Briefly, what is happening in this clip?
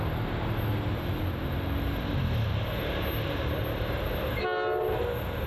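Two 81 class EMD diesel-electric locomotives pass with their engines running hard.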